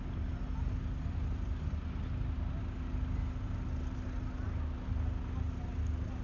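Wind buffeting the camera's microphone: a low rumble that keeps swelling and easing, over a faint steady hum.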